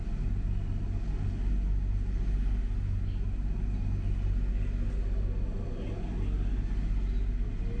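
A Mitsubishi Crystal Mover C810A rubber-tyred light-rail car running, heard from inside the car: a steady low rumble of tyres and running gear. A faint rising whine from the traction drive starts in the last couple of seconds as the car gathers speed.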